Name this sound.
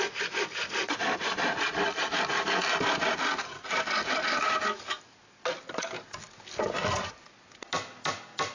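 saw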